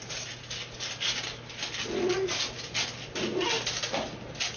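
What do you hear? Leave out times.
Six-week-old Bengal kittens mewing now and then as they play, over frequent sharp clicks and taps of toys and paws on a stone floor. A steady low hum runs underneath.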